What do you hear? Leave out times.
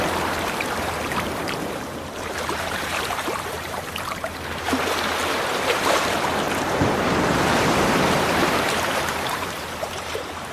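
Sea waves washing onto a shore.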